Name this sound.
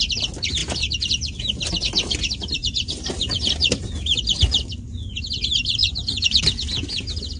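chicks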